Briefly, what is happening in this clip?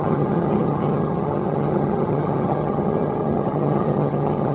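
Tsugaru Railway diesel railcar pulling away from the station and accelerating, heard from inside the cabin: the engine note climbs several times over a steady low rumble of the running train.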